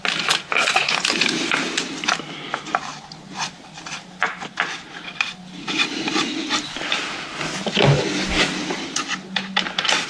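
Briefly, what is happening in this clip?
Hands working on the timing-chain end of a BMW N62 V8: scattered light metallic clicks and taps as parts and a hand tool are handled and fitted, with bursts of rustling.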